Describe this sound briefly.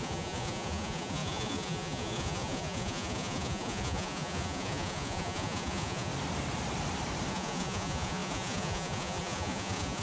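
Rain falling steadily: a dense, even hiss that holds at one level throughout.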